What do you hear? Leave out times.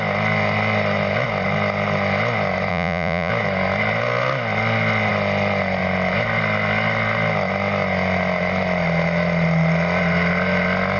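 Yamaha YZ250F dirt bike's single-cylinder four-stroke engine running through the ride, its pitch rising and falling again and again as the throttle is opened and closed.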